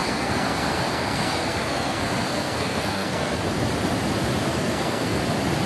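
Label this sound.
river rapids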